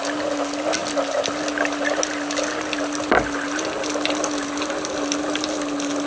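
Underwater sound picked up by a speargun-mounted camera: a steady low hum with faint scattered crackling ticks, and one sharp knock about halfway through.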